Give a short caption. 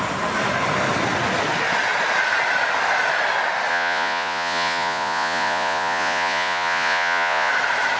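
A locomotive-hauled passenger train running past close by.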